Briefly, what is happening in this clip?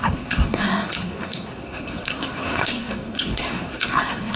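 A person chewing food close by, with light clicks of chopsticks and spoons against bowls scattered throughout.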